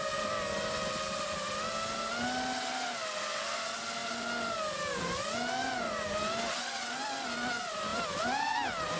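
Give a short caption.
FPV quadcopter's brushless motors and propellers whining, the pitch rising and falling constantly as the throttle changes in flight, over a steady hiss.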